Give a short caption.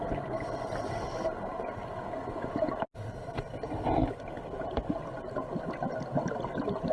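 Underwater sound of a scuba diver breathing through a regulator.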